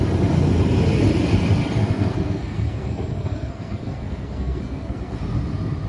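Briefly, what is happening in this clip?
ATR220 diesel multiple unit pulling out of the station.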